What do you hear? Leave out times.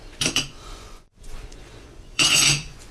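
Household handling sounds: knocks and clinks as small metal accessories are set down on a tray and in a ceramic dish.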